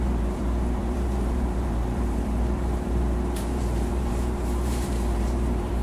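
Steady low mechanical hum of a running room appliance, with one faint tick a little past halfway.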